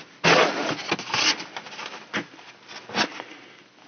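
Sheets of paper and thin plastic stencils rustling and sliding against each other as they are handled and lifted off. The sound comes in a few short bursts, the strongest in the first second and a half, then fainter brushes.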